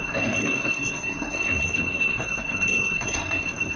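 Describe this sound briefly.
A small metal bell ringing over and over on one high note, struck irregularly many times.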